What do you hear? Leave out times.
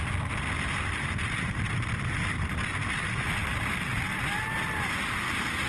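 Loud, steady wind rush of skydiving freefall blasting over a body-worn camera's microphone.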